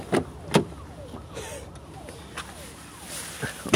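Truck door being opened: three sharp clicks from the handle and latch in the first second, low rustling, then another sharp click near the end.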